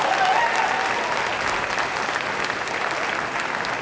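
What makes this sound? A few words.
audience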